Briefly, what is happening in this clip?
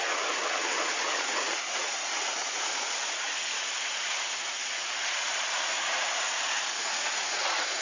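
Water from a garden hose spraying onto hot glowing char in a Kon-Tiki biochar kiln, a steady hissing rush of spray and steam as the kiln is quenched.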